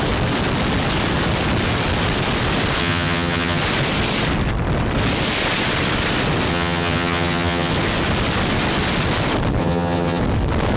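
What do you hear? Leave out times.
Steady wind rush on the camera microphone of a BMW R1200GS Adventure riding at road speed, with the bike's engine and tyre noise mixed in beneath. The hiss eases and swells again a few times.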